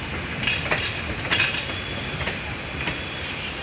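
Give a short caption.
Passenger train rolling along the track: a steady rumble with scattered sharp clacks of wheels over rail joints.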